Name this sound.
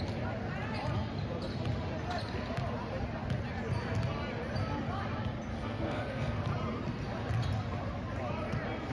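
basketball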